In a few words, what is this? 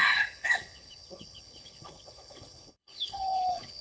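rooster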